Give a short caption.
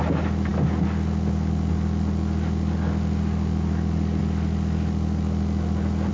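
Fishing boat's engine running at a steady pitch, heard as a constant drone inside the cabin.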